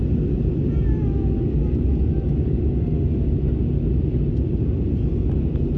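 Steady cabin rumble of an Airbus A320-family jet airliner in descent, heard from a window seat over the wing: engine and airflow noise that stays even and low throughout.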